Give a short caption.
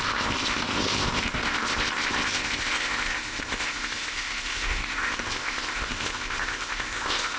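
Mountain bike rolling down a rough trail, with a steady rumble of wind on the camera microphone and the rattle of tyres over the ground.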